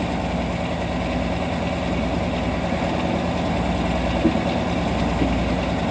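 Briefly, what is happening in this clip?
Heavy vehicle engine running steadily, heard in three stretches that cut abruptly into one another, with a few brief knocks.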